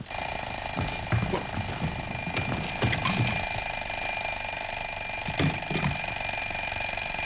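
A bell ringing continuously without a break, a fast rattling ring like an alarm clock's, with a few soft knocks over it.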